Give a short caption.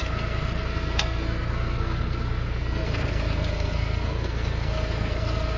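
Tractor running with a PTO-driven, belt-driven hammer-flail mower (GeoTech Pro KFM 170M) working through grass and brush: a loud, steady drone with a steady whine over it and a few sharp ticks.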